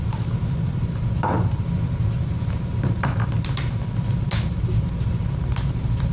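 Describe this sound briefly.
Small cups and plastic toys being picked up and set down on a table.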